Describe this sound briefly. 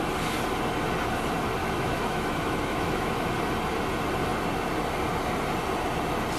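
Steady cabin drone of an MCI D4000 coach heard from inside, its Detroit Diesel Series 60 engine running at idle while the bus stands at a stop. There are a few faint clicks.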